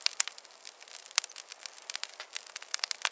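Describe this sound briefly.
Wood campfire crackling and popping.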